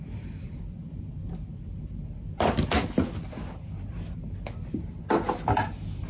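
Handling noise: an embroidery hoop with a T-shirt in it being handled against an embroidery machine that is not running. There is a low hum at first, then a cluster of sharp clicks and knocks about two and a half seconds in and another near the end.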